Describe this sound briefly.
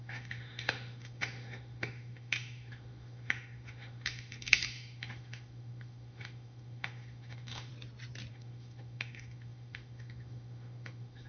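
Close-miked shellfish eating: scattered sharp cracks and clicks of shell being broken open, with chewing, over a steady low hum.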